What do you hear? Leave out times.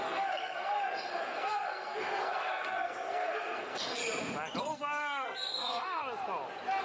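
Basketball gym ambience: many voices of players and spectators talking and calling out, echoing in a large hall, with a basketball bouncing on the hardwood floor at intervals.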